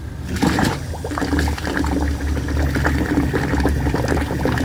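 Steam injector on a fire-tube boiler running without picking up: steam and water hissing and gurgling out of it as it sucks water from a bucket. It is failing because a valve on its line has been left shut. The sound starts about half a second in and then holds steady with a constant crackle.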